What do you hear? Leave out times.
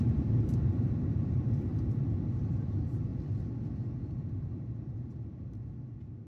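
Steady rumble of engine and airflow noise inside the cabin of an Airbus A350-900 in flight.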